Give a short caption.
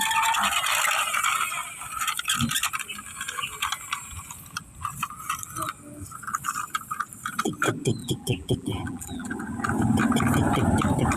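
Small plastic toy construction vehicles pushed by hand over wet mud and grass: scattered scraping and crunching.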